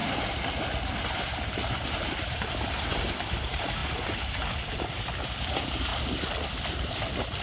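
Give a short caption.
Steady sloshing and splashing of river water as a herd of water buffalo wades across a shallow river.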